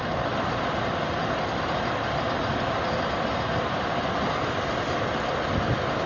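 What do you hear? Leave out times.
Belt-driven exhaust fan with a new quarter-horsepower electric motor running steadily and smoothly, an even, unbroken noise of motor and moving air.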